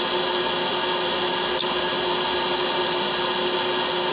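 Steady electrical hum with a faint high whine, and one short click a little under two seconds in.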